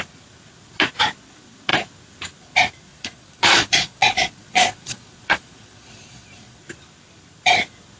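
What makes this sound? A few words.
squeegee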